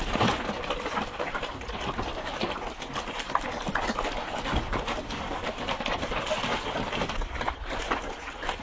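Several pigs eating wet feed from a wooden trough: rapid, irregular smacking and slurping chomps.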